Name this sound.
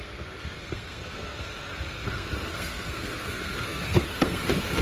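steam train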